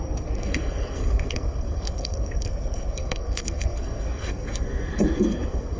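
Light clicks and scrapes of hands unhooking a lure from a smallmouth bass's mouth, over a steady low rumble.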